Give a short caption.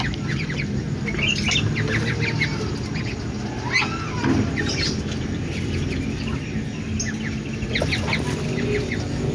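Ducklings feeding greedily on scattered grain, their bills pecking and clicking at the ground, with a few short peeps.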